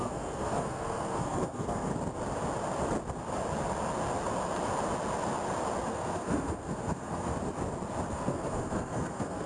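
Storm surf from a rough sea breaking on the beach: a continuous loud rush of crashing waves, with wind buffeting the microphone.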